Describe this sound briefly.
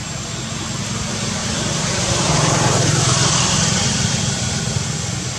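A motor vehicle's engine running off-camera.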